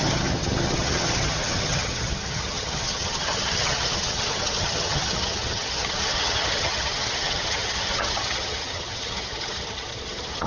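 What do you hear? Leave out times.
Windblown sand hissing against a vehicle's windshield and body in a sandstorm.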